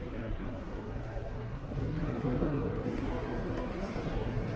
Leopold museum, Wien, Austria - walking, spaces